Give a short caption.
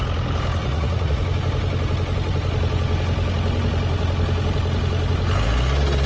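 Case 580 Super E backhoe's 70 hp Cummins four-cylinder diesel idling steadily.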